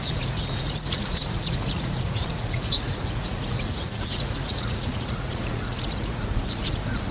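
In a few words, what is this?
bird flock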